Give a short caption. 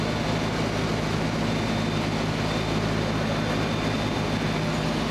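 Fire apparatus engines running steadily at the fire scene, a constant low mechanical drone with several steady hums.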